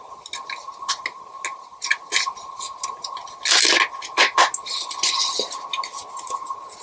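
Trading cards handled by hand: light clicks and brief brushing as cards slide against each other, with a louder brushing slide about three and a half seconds in.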